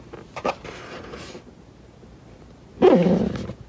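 Plastic welding helmet shell being handled and turned over, with light knocks and rubbing. About three seconds in comes a louder short sound that falls in pitch, under a second long.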